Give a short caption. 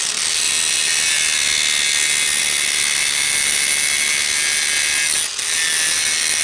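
Hand-held angle grinder grinding through the steel weld bead that joins a microwave oven transformer's base to its laminations: a steady motor whine under a loud, hissing grind.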